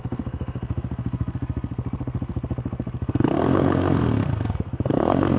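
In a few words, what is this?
motorcycle engine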